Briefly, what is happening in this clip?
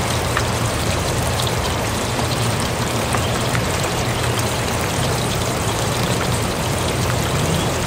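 Steady rain, an even hiss of falling and running water.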